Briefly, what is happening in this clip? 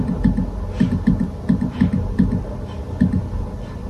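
Soft, irregular clicking of computer controls being worked, a few clicks at a time with short pauses between.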